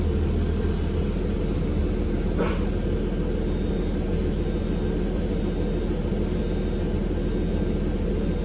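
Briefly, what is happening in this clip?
Cabin noise of a 2022 Eldorado National Axess transit bus under way.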